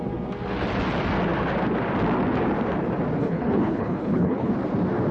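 Atomic bomb blast as laid on a newsreel soundtrack: a dense, continuous rumble that swells sharply about half a second in.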